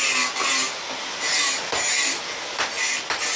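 Hand hammer striking a red-hot steel blade on an anvil in irregular blows, with bursts of hiss in between.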